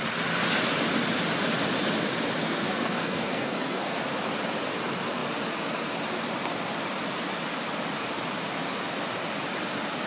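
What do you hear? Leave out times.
Pacific Ocean surf on a sandy beach.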